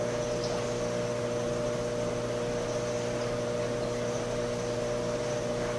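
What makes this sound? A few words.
aquarium pump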